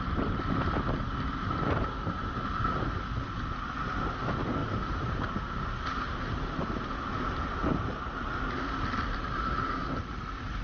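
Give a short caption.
Heavy wind buffeting on the microphone from a fast downhill ride, most likely on a bicycle, with a steady high whine running through it.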